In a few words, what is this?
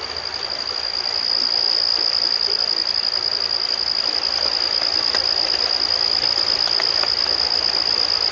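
insect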